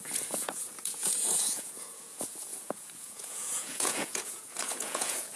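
Plastic DVD cases being handled: scattered sharp clicks and rustling, with a louder cluster of clicks about three and a half seconds in.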